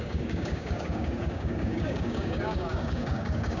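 An engine idling with a steady low, even beat of about six thuds a second, with voices faint in the background.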